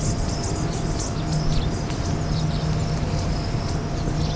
neoscenes: birds on the porch
CO, USA